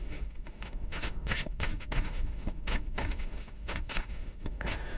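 Tarot cards being shuffled by hand: a dense, irregular run of short card clicks and flicks.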